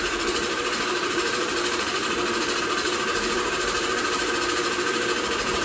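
Home-movie film projector running with a steady mechanical whir that does not change.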